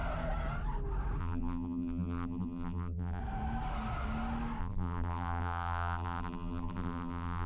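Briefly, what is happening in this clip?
Nissan 350Z's V6 engine revving hard from inside the cabin, its pitch rising and falling and cutting back briefly several times as the throttle lifts, while the tyres squeal through a drift.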